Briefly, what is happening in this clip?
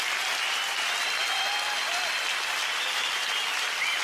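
Large concert audience applauding steadily, dense clapping with whistles and shouted cheers rising and falling over it.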